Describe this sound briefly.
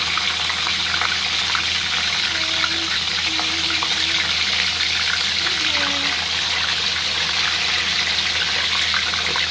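A steady low hum.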